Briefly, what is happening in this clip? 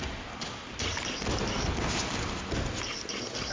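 Bare feet shuffling and thudding on gym mats as two grapplers push and pull each other standing.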